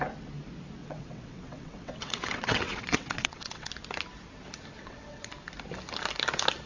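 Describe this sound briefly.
Packaging being handled and crinkling, in two spells of crackling.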